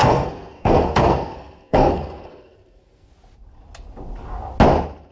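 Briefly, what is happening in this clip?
HK416 rifle firing about seventeen single shots at an uneven pace, some in quick pairs and runs.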